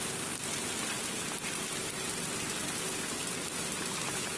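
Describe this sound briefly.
Fire burning on two 275-gallon plastic IBC totes: a steady crackling hiss.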